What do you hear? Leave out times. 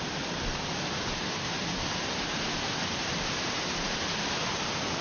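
Waterfall rushing.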